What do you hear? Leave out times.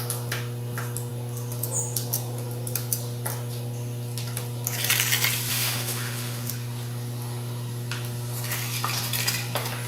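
Plastic bottle holding freshly mixed homemade soap being handled and squeezed: scattered clicks and crinkles of the plastic.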